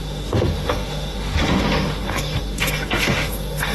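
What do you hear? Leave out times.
Metal fork clicking and scraping against a plastic food container as food is picked up and eaten.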